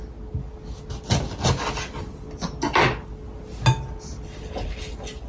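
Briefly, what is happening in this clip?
Metal spoon scraping and pressing lemon in a wire-mesh strainer set over a glass bowl.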